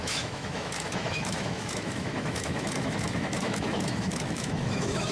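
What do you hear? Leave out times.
Narrow-gauge steam locomotive 99 4511 hauling a short train past, growing louder as it approaches: a quick run of sharp exhaust beats and wheel clicks over the rail joints above a steady rumble.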